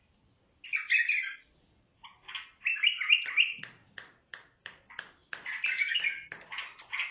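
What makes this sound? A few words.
bulbul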